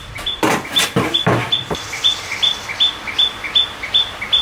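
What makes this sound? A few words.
bird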